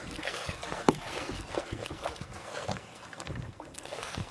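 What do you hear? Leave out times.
Kayak paddle strokes: the blade dipping and pulling through water among lily pads on alternate sides, with splashing and dripping and a couple of sharp knocks, likely the paddle striking the kayak.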